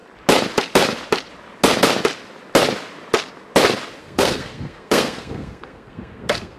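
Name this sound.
fireworks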